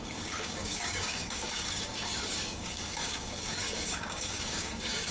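Metal spoon stirring warm milk in a stainless steel container: faint swishing with a few light ticks of the spoon against the metal. The yogurt starter is being mixed into the milk to set curd.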